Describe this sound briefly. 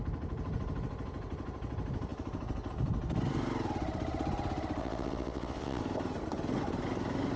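Hero XPulse 200's single-cylinder engine riding off-road over rocky ground.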